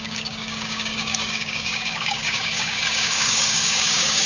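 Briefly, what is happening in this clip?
Submersible sump pump running in its basin during a float-switch test, a steady motor hum under the sound of water being pumped out.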